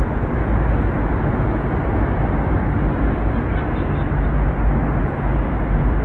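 Steady low rumble with a hiss over it, even throughout and without distinct events.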